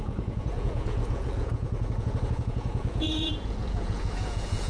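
Motorcycle engine running steadily with a quick, even low pulse, and a short horn toot about three seconds in.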